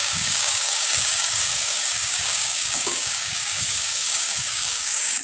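Sliced ivy gourd frying in oil, a steady sizzle, while a wooden spatula stirs it through the pan. The sizzle cuts off suddenly about five seconds in.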